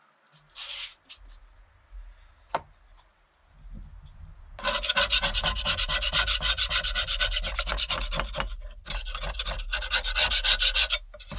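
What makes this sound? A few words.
paint scraper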